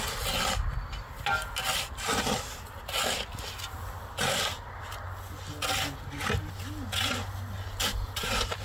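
Irregular short scraping and knocking sounds of handwork, with one sharp knock about one and a half seconds in.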